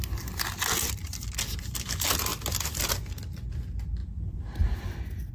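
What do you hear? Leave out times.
Foil wrapper of a 2024 Topps Series 1 baseball card pack being torn open by hand and crinkled.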